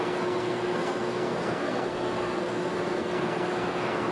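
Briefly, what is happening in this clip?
Screw press running steadily, squeezing liquid out of fibrous pulp as the pressed cake is pushed out past its restraining ring: an even machine noise with a constant hum.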